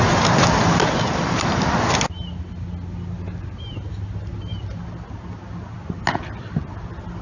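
Sharp cracks of a softball striking a bat or glove in fielding drills: a loud one about a second in, smaller ones after it, and another loud one near the end. Beneath them, outdoor wind-like noise drops off abruptly about two seconds in, leaving a few faint high chirps.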